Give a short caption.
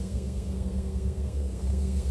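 Steady low rumble of a spray booth's ventilation, with the hiss of a compressed-air spray gun coating a car's bodywork swelling and easing over it.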